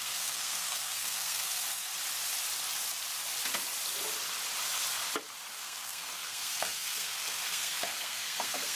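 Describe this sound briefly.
Cubes of thick-cut pork loin sizzling loudly as they fry in hot oil in a frying pan.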